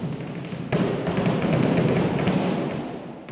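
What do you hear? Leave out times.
Flamenco percussion from a seated dancer: heel-and-toe footwork on the stage platform mixed with hand claps and slaps. It comes in uneven bursts, now single sharp strikes, now dense fast runs of taps, each strike ringing on in the room's echo.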